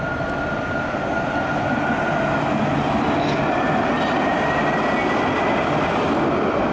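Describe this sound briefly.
Lyon T4 electric tram running on its rails: a rumbling wheel-and-track noise under a steady high whine.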